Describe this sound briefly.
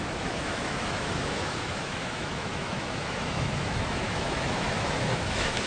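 Pacific Ocean surf breaking offshore and washing up a flat sandy beach: a steady rushing wash that eases slightly a few times and builds again.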